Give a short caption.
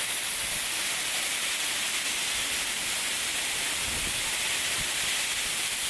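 Heavy tropical downpour in a storm: a steady roar of rain pouring off roof edges and splashing onto concrete.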